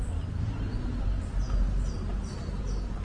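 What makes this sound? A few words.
animal chirp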